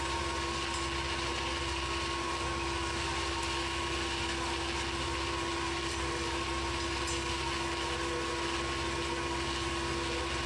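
Tractor engine running steadily with a tractor-mounted strawberry runner cutter working down a mulched row: a deep, even rumble with a steady whine over it and no change in speed.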